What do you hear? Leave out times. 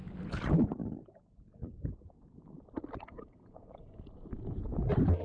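Swimming-pool water splashing and sloshing around a camera dipped into it. A steady hiss comes first.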